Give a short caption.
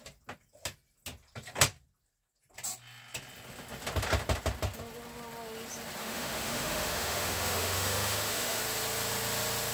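Portable twin-tub washing machine: a few clicks and knocks from its controls.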